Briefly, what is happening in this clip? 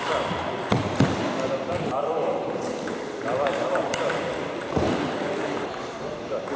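Table tennis ball clicking off the rackets and the table in irregular runs during rallies, with voices in the background.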